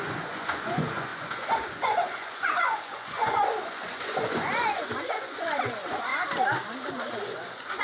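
Water splashing and churning in a small swimming pool as children thrash about in it, with children's voices calling and shouting over the splashing.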